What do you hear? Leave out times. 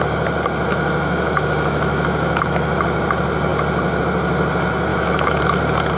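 Boat engine running steadily under way, an even low drone.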